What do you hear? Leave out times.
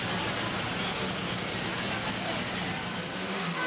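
Classic sports-car engines running at low speed in a narrow street.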